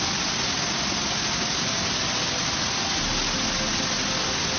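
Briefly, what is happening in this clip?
Fast, silt-laden glacial meltwater creek rushing and churning over boulders close by: a loud, steady wash of water noise.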